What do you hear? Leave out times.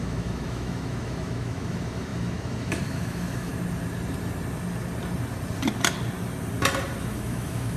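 Steady electric hum of a rolled ice cream machine's refrigerated cold plate, its compressor and fan running. A few light knocks and clicks sound over it.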